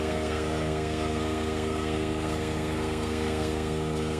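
A ship's engine running steadily while the vessel is underway, heard from the deck. The sound is a constant low drone with a steady hum above it.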